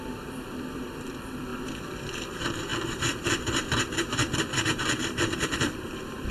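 Steady background hiss, with a run of quick scratchy noises, several a second, for about three seconds in the middle.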